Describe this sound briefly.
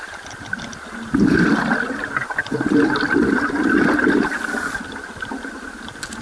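Muffled underwater ambience heard through a submerged camera.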